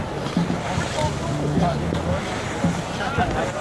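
Wind on the microphone with faint voices in the background, and two sharp knocks, one at the start and one about two seconds in.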